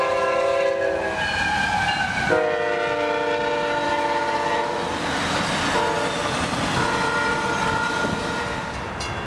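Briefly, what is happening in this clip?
Multi-chime locomotive air horn sounding a series of long blasts, one of them falling in pitch as the train passes.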